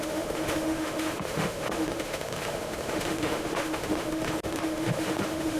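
Spatula folding whipped egg whites into a chocolate sponge batter in a glass bowl: soft wet scraping with a few light taps of the spatula against the glass, over a faint steady hum.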